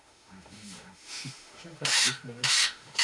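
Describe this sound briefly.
A scythe blade being honed with a whetstone.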